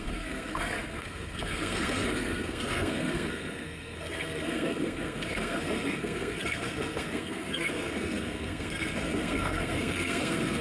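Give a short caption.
Freight train cars rolling past close by, steel wheels clattering and clanking on the rail.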